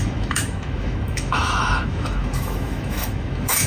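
Close-up wet mouth sounds of a big lemon being sucked and bitten: short smacks and clicks, a longer sucking sound about one and a half seconds in, and a louder sharp sound near the end, over a steady low hum.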